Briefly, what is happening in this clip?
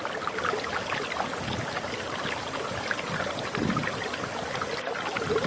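Water running over a small waterfall: a steady rushing with frequent splashes.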